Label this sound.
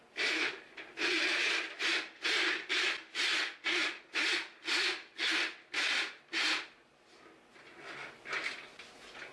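drain auger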